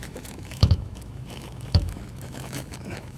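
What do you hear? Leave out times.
Plastic wrap on packs of paper towels rustling and crinkling as they are shifted and brushed against.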